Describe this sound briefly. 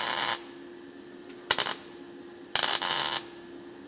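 MIG welder putting a series of tack welds along the joint of a sheet-steel replacement gutter.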